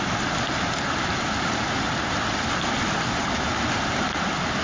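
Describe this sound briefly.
Shallow river water rushing and rippling over rocks below a weir: a steady, even rush of water.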